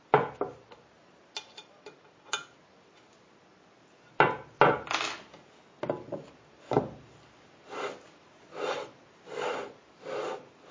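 Steel plate of a wood-core slide table knocked and clattered against its base a few times, then slid back and forth on its runners in four even rubbing strokes a little under a second apart.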